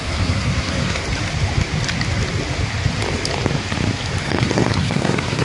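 Small wood fire of sticks and dry leaves crackling steadily, with a run of sharper pops about four and a half seconds in.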